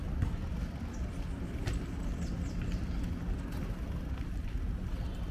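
Steady low rumble of wind and rolling noise while riding a bicycle along a paved path, with a few light clicks and rattles.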